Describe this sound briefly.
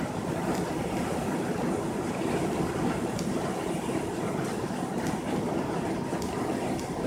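Steady low rumble of road and engine noise heard from inside a vehicle's cab cruising at highway speed on wet pavement, with a few faint ticks.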